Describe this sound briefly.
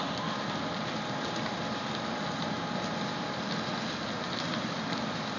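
Steady rushing noise of a large building fire and the fire engines working it, with scattered sharp crackles and pops.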